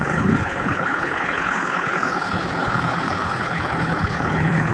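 Kubota M6040SU tractor's diesel engine running steadily as it moves a trailer loaded with rice sacks, with a low steady note growing stronger about halfway through.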